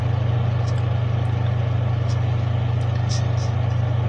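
A steady low hum with a few faint, brief clicks over it.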